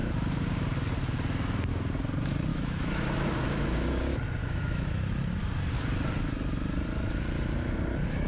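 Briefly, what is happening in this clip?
Honda CRF dual-sport motorcycle's single-cylinder four-stroke engine pulling under load as it is ridden along a muddy track, the revs rising and falling with the throttle, over a steady rush of riding noise.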